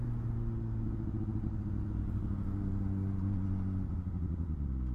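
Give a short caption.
Kawasaki Ninja ZX-25R's 250 cc inline-four engine running while riding. Its note falls slowly in pitch.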